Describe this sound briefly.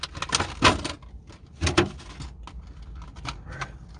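Cardboard collector's box and its packaging being handled and opened: a run of irregular clicks, taps and rustles.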